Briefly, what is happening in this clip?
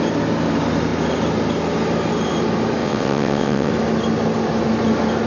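Pellenc 8390 grape harvester running steadily as it works along the vine rows: a constant engine hum with a wash of machine noise.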